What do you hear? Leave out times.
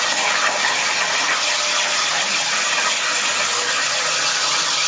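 Longevity ForceCut 42i plasma cutter's arc hissing steadily as the CNC torch cuts 16-gauge sheet steel.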